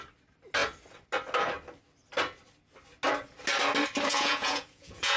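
Steel front crash bar (bumper reinforcement) of a 2001 Pontiac Firebird clanking and scraping against the frame rails as it is worked loose by hand and pulled off, its mounting nuts already removed. A run of sharp metal knocks and rattles, some ringing briefly, with the longest stretch of clatter in the middle.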